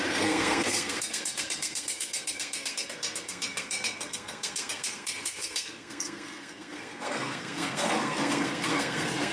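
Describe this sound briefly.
Arc welding crackling and hissing as a steel dished end is welded onto an air-compressor tank shell.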